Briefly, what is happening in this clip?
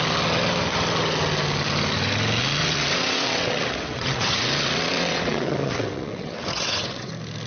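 Off-road race rig's engine revving up and down over and over as it is driven hard through snow and mud.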